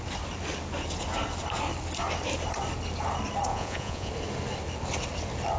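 Dalmatian up on its hind legs against a person, making a few soft, short whining sounds, with scattered light clicks and scuffs of paws and handling.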